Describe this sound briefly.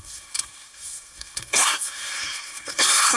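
A man coughing and clearing his throat.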